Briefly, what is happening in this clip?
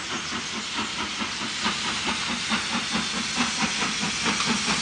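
LNER B1 4-6-0 No. 61264, a two-cylinder steam locomotive, approaching under steam with its train.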